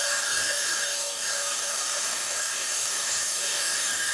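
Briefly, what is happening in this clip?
Bandsaw cutting a thick wooden blank along a curve: a steady sawing noise with a thin high whine from the running blade, easing briefly a few times as the work is turned.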